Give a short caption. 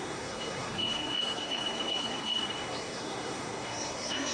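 Birds singing.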